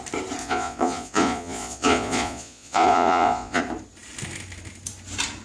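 Wooden spatula scraping and knocking in a non-stick kadai as it spreads a little oil around the pan, with a louder clatter about three seconds in and lighter knocks as it is set down on the rim.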